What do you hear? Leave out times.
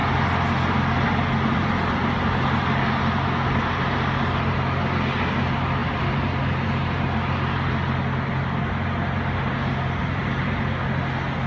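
Loram rail grinder train grinding the rail as it passes.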